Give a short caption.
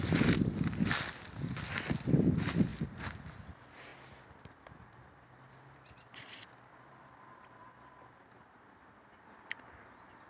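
Footsteps through dry, matted grass and dead stalks.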